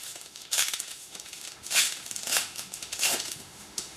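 Foil wrapper of a trading card pack crinkling and tearing as it is ripped open by hand, in about five short rustles.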